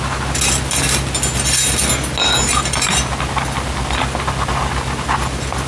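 Small hard objects clinking and rattling in a quick cluster of light clicks for about two and a half seconds, then a few faint ticks.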